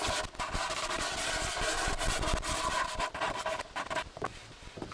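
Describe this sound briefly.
Knotty-pine cupboard door panels hand-sanded with a sanding block: irregular scraping strokes in several bouts, with a few knocks as the boards are handled on the table.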